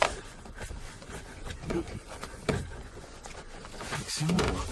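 A few separate light clicks and knocks as car interior parts are handled and fitted back around the centre console, with quiet handling noise between them.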